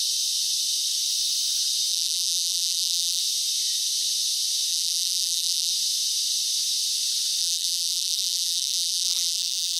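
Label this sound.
insects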